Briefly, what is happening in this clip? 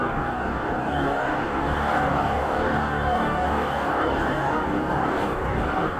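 Small commuter motorcycle riding over a rough gravel road.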